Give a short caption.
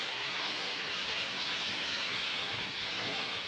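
Very heavy tropical downpour drumming steadily on a corrugated roof overhead, with strong wind gusting on the microphone.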